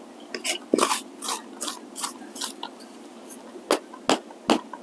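A stake being hammered into root-filled soil beside bender board edging. First comes a run of faint, irregular crunching sounds, then, about four seconds in, sharp hammer blows begin at roughly two and a half a second.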